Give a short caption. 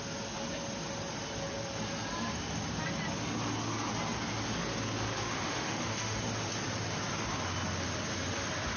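Street traffic noise.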